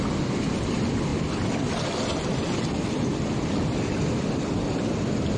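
Surf breaking on a rocky reef, a steady wash of noise with no single loud event, mixed with wind on the microphone.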